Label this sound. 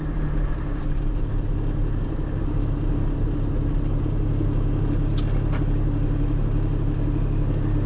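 truck engine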